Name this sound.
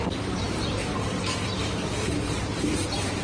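scrubbing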